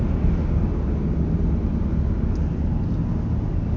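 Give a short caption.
Car engine and tyre noise heard from inside the cabin while driving: a steady low rumble.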